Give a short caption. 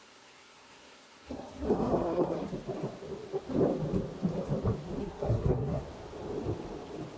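Steady rain hiss with a few faint drips.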